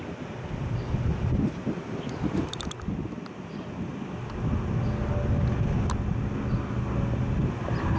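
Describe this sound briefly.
Car engine idling with street traffic noise.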